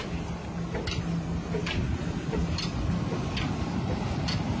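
Old flywheel engine running a tubewell pump: a steady low hum with a sharp tick about once a second, over water gushing from the discharge pipes into the tank.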